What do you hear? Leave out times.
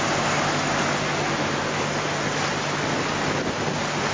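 Steady rush of water and wind aboard a moving motorboat, with the boat's engine droning low underneath.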